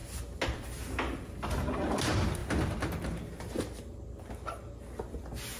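Kitchen handling noises: an oven door being lowered open and a wooden cabinet drawer pulled out while oven mitts are taken from it. A few scattered knocks and clunks, the loudest about one and a half seconds in.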